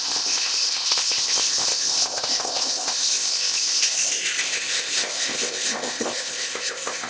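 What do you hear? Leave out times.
Continuous metallic clatter and rattle from a bull-driven circular race rig: a yoked pair of bulls pulls the beam and spoked metal wheel around the pit, with a dense run of clinks and knocks.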